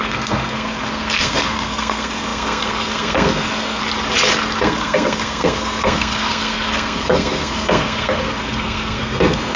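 Cabbage and spaghetti sizzling in a stainless steel skillet while a metal slotted spoon stirs them, scraping and clinking against the pan at irregular intervals. A faint steady hum runs underneath.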